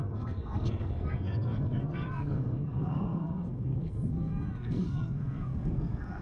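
Distant players and spectators shouting and calling across an outdoor lacrosse field over a steady low rumble, with one sharp crack about six seconds in.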